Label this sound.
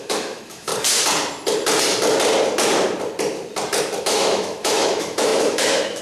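knocking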